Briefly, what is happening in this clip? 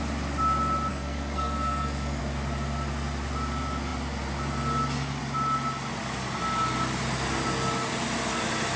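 2007 Caterpillar 735 articulated rock truck's diesel engine running as the truck manoeuvres.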